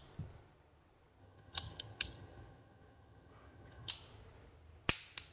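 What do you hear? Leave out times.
Rossi .38 revolver being dry-fired as a function test after reassembly.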